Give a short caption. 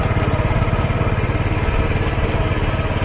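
Small engine running steadily close by, a fast, even stream of firing pulses.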